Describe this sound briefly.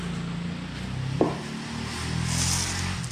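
An engine running steadily at idle, a low hum that drifts a little in pitch.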